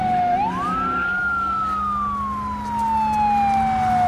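Police car siren wailing: the pitch slides down, sweeps quickly back up about half a second in, then falls slowly again.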